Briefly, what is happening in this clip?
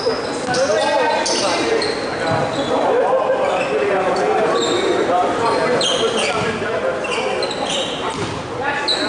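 Unclear voices of players and spectators talking in a large gymnasium, with a basketball bouncing on the hardwood floor during free throws.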